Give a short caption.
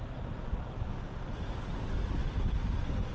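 A 4x4 driving on a bumpy dirt road: a steady low rumble of engine and tyres that swells and dips.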